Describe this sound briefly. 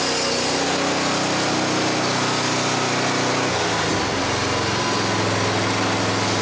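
Simplicity 924 snowblower's single-cylinder gas engine running steadily at full throttle with the choke on, just after a cold pull-start.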